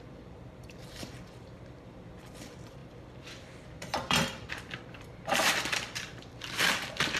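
A few faint knife taps on a plastic cutting board as green onions are sliced. About four seconds in comes a sharp clack as the kitchen knife is set down, then a few seconds of clattering and rustling as kitchen things are handled.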